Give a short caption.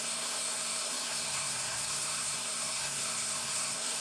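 Cormak ZX 7045 mill-drill spindle running steadily with a constant hum as it drills holes into a metal plate held in the vise.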